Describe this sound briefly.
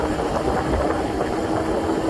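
Razor 750 W electric bike riding, its motor whining in pitches that glide up and down with speed over a steady rush of tyre and wind noise.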